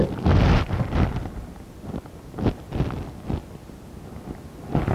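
Handling noise from gluing up birch plywood shelf panels: a series of short knocks and rustles as the wood-glue bottle is squeezed and set down on the bench and the panels are fitted together, the loudest about half a second in.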